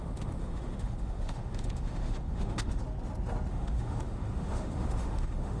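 Inside a Jeep driving over a rough dirt road: a steady low rumble of engine and road noise, with scattered knocks and rattles from the bumps.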